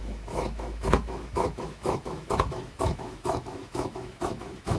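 Dressmaking shears cutting through shiny lining fabric, trimming off the hem allowance: a steady run of crisp snips, about two a second, as the blades close again and again along the hem.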